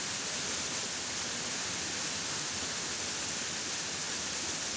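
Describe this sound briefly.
Rushing water of a waterfall or stream, a steady, even rush that does not change, heavy in hiss.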